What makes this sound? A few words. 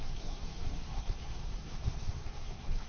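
applause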